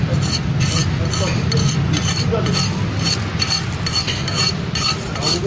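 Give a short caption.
Small metal spoon stirring and scraping through benzene-washed stone aggregate in the metal bowl of a bitumen extraction centrifuge, the stones clinking and grating in many short strokes, over a low steady hum.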